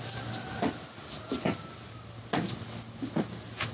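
Footsteps on gravel from marching in place, a handful of short separate crunches at uneven spacing. Faint high bird chirps sound over them.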